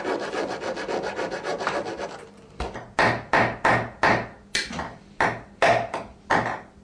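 Freshly cut metal key blank being dressed smooth by hand. Quick back-and-forth strokes come about eight a second for roughly three seconds, then slower separate strokes about three a second.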